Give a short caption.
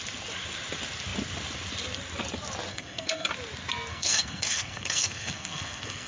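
Sliced onions sizzling in hot oil in a metal kadai, being fried until reddish.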